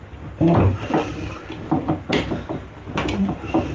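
Irregular metallic clicks and knocks from hands working a drill press chuck by hand while an 8 mm drill bit is swapped in.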